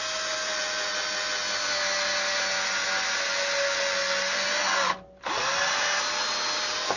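Cordless drill running at steady speed as it bores a small pilot hole through a three-quarter-inch plywood board. It stops briefly about five seconds in and starts again for a second, shorter run.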